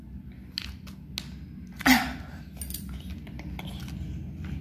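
Light handling noises of hands and craft paper on a hard floor: scattered soft clicks, taps and rustles over a steady low hum, with one louder short knock about two seconds in.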